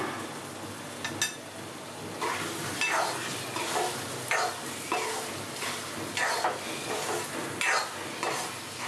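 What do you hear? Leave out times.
Thick carrot halwa sizzling in a stainless steel kadhai over a gas flame, with its milk almost all cooked away.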